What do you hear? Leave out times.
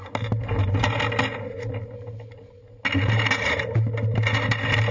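Steady low rumble of wind and road vibration picked up by a handlebar-mounted action camera on a moving bicycle.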